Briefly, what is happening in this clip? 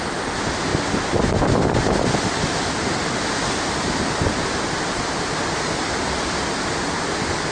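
Steady rushing hiss of a ship's churning wake and open sea, with wind on the microphone.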